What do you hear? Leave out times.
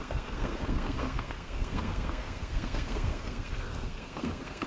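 Mountain bike riding down a loose dirt trail: wind buffeting the microphone, with tyres crunching and the bike clattering and clicking over bumps.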